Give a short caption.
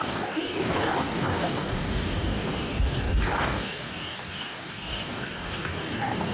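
Shallow water sloshing and splashing in short swishes, several times, as a cast net is hauled in by hand through the water, over a faint steady high-pitched hiss.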